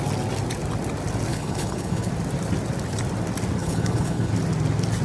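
Thin plastic food bag crinkling and rustling in the hands as it is opened and the food taken out, with a few sharper ticks, over a steady low hum.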